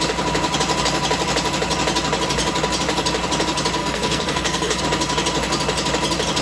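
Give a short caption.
Singer Fitline 6280 sewing machine running steadily at speed, sewing an overlock stitch along a fabric edge, with a steady high motor whine over the rapid needle stroke.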